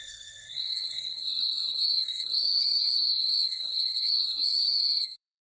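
Tea kettle whistling at the boil: a shrill, slightly wavering tone that swells louder twice and cuts off suddenly near the end.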